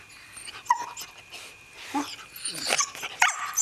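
Corgi puppy play-fighting with another dog, giving short high yips and whimpering cries, several in a row in the second half.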